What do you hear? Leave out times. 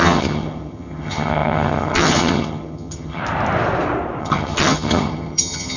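A string of about fifteen rifle shots at irregular intervals, some in quick pairs, each with a short echo rolling off across the range, from an M1 Garand and shooters on nearby lanes.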